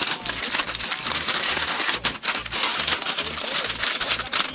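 Aluminium foil crinkling and crumpling as hands fold and crimp it into a packet, a busy run of sharp crackles.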